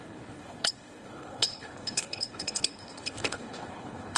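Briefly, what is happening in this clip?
Small glass bottles clinking and knocking, a scatter of sharp clicks and short ringing clinks as a bottle cap is opened and the bottles are handled, over a steady low background hiss.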